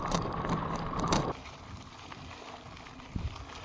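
Wind buffeting the camera microphone on a moving mountain bike, dense and loud with scattered clicks, then cutting abruptly about one and a half seconds in to quieter riding noise of tyres on a dirt-and-gravel path, with a single knock near the end.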